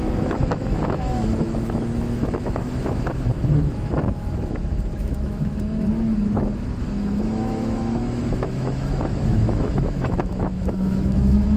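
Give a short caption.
A car engine heard from inside the cabin under hard track driving, revving up in rising sweeps and dropping back at each lift or shift, again and again, over steady road and wind noise with occasional short knocks.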